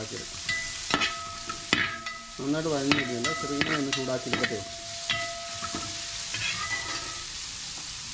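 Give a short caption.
Metal skimmer spoon scraping and knocking against a large aluminium pan as sliced onions are stirred, the onions sizzling as they fry. Each knock leaves the pan ringing briefly.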